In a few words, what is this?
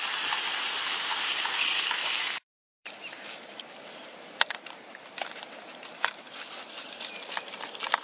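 frying bacon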